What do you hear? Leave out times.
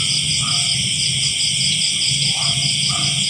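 Night chorus of crickets, a dense, steady, pulsing high trill.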